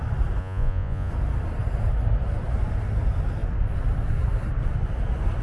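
Steady outdoor background noise with a low, uneven rumble.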